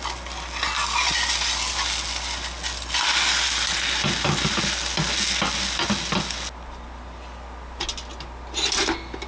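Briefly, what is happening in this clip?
Egg and duck meat frying in a pan on a gas hob, sizzling with crackles.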